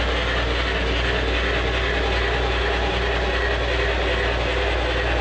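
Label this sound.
train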